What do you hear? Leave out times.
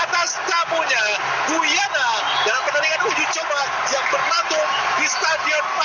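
Television football commentary: a man's voice talking continuously over a steady stadium crowd din.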